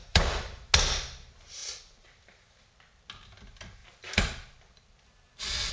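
Sharp blows on the top half of a chainsaw crankcase, knocking it down onto the heated lower half to seat it over the crankshaft bearings: three hard knocks about half a second apart at the start, a softer one, then another hard knock about halfway. Near the end comes a short whir of a cordless driver.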